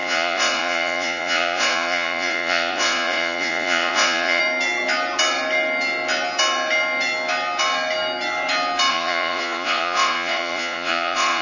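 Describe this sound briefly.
Greek Orthodox church bells ringing continuously, a rapid, unbroken pattern of overlapping strokes, with faint crowd voices beneath.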